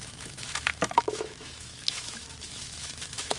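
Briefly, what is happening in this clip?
Hands crushing wet lumps of dirt over a tub of muddy water: gritty crunching and crackling as the chunks break apart and the grit drops into the water.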